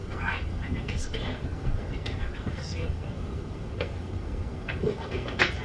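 A woman whispering quietly to herself in short bursts, with a sharp click near the end.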